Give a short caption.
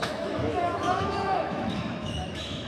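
Basketball game in a school gym: a ball dribbling and bouncing on the hardwood under spectators' chatter.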